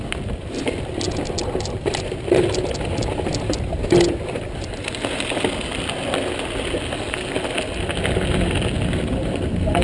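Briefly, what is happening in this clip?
Mountain bike ridden over a rough, rocky dirt trail.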